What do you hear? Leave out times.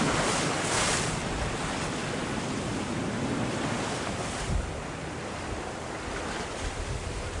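Small lake waves washing through floating slush ice.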